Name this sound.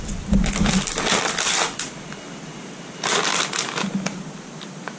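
snack packet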